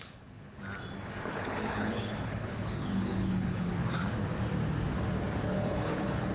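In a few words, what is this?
crab cracker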